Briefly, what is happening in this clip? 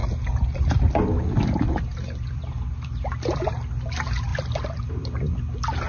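Water sloshing and splashing in a stock tank as a black big cat wades and bites at watermelon, in scattered bursts.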